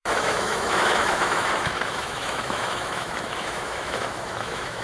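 Skis sliding over groomed snow, a steady rushing hiss that is loudest about a second in and eases a little after, mixed with wind on the microphone.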